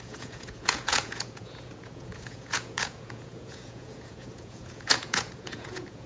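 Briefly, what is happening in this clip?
GAN 356 M Lite magnetic speedcube being turned during a solve: faint clicks of the plastic layers turning.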